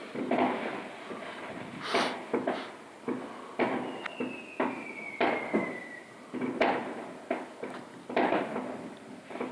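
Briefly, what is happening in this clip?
Fireworks going off outside and heard from inside a house: a continuous, irregular barrage of bangs and crackling reports, each with a short rumbling tail.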